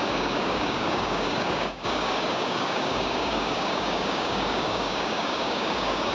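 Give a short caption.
Waterfall rushing down bare rock slabs, a loud, steady wash of white water.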